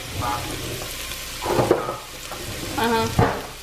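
Chopped carrot, onion and celery sizzling in hot oil in a nonstick pot, a steady frying hiss. A brief louder knock comes about two seconds in.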